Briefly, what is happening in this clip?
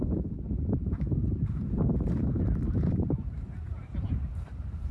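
Wind buffeting the microphone: a low, gusty rumble that rises and falls throughout.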